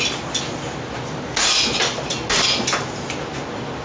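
Sharp knocks on a hardwood floor during a martial-arts stepping kick: three knocks about half a second apart, starting about one and a half seconds in, the first the loudest.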